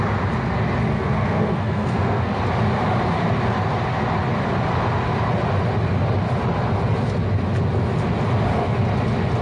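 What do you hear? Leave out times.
Steady running noise of an N700-series Shinkansen at about 200–214 km/h, heard inside the passenger car: an even, loud low rumble.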